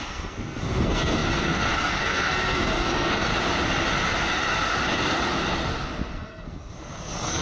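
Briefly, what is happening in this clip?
Electric commuter trains passing fast over a level crossing: steady wheel-on-rail rumble with the crossing bell ringing. Several passes are joined.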